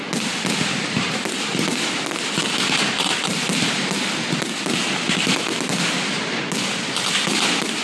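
Fireworks finale barrage: mortar-launched aerial shells bursting in rapid, irregular bangs, several a second and often in clusters, over a steady noise of crackle.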